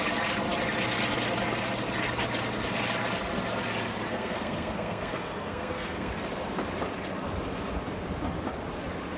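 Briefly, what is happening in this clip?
Heritage diesel locomotive at work.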